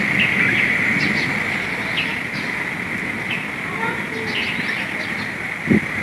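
Birds chirping now and then, short calls scattered through, over a steady high-pitched hum; a couple of low thumps near the end.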